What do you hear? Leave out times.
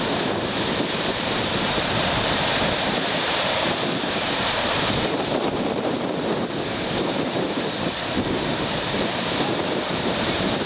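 Storm wind gusting across the microphone over choppy, wind-driven harbour water, a steady rushing noise.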